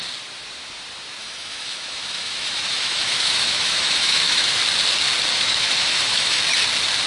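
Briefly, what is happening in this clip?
Steady rushing hiss of fast-flowing flood water in a swollen river.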